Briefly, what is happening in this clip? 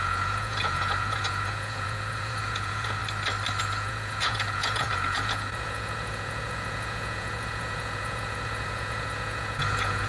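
Case backhoe's diesel engine running steadily while the hoe digs.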